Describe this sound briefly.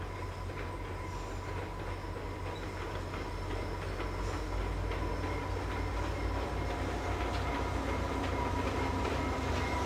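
VIA Rail passenger train led by an EMD F40PH-2 diesel locomotive (16-cylinder two-stroke EMD 645 engine) approaching and passing.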